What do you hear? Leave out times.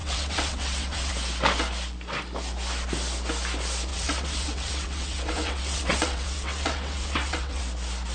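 Alcohol-soaked cotton rag rubbing over a freshly stained wooden kayak hull in quick, repeated wiping strokes, wiping the blotchy stain down with denatured alcohol to even it out. The rubbing is faint, over a steady low hum.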